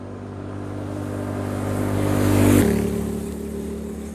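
Yamaha Tenere 700's parallel-twin engine, fitted with an Akrapovic header and Scorpion slip-on full exhaust, riding past at speed. Its steady exhaust note grows louder as it approaches, peaks nearly three seconds in, then drops in pitch as the bike passes and fades away.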